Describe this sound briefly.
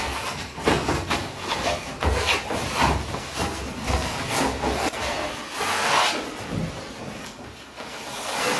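Two people sparring on foam puzzle mats.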